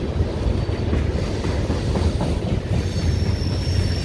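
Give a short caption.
Freight cars of a CSX manifest train rolling past: a steady, loud rumble and clatter of steel wheels on rail.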